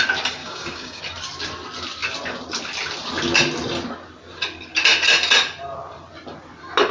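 Aluminium pressure cooker's lid being fitted and closed: a quick run of metal clanks and scrapes a little past halfway, then more clanks near the end as the lid is handled shut.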